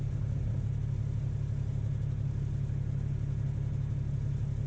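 Heavy rotator tow truck's diesel engine running steadily, a low even drone heard from inside the cab.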